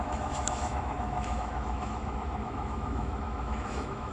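Model-railroad diesel locomotives running through a yard: a steady low hum with a few steady tones above it, and three light clicks.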